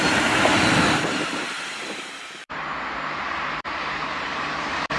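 T-gauge model train running along its track: a steady, noisy whir with a low hum underneath. It is broken off abruptly about two and a half seconds in and twice more near the end.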